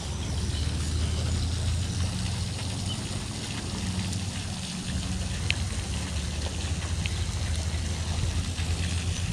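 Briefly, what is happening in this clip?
Steady splashing of a pond fountain, with a spinning reel being wound in and a few light clicks now and then.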